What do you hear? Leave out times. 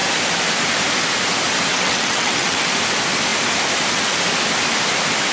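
Hirataki waterfall: water pouring down steadily in a dense, even rush of noise with no breaks or changes.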